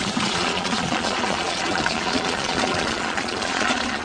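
Water pouring steadily from the outlet pipe of a 55-gallon silt-catchment barrel into a plastic 5-gallon bucket as it fills. It is a timed bucket-fill test of a micro hydro intake's flow, which comes out at about 13.6 gallons per minute.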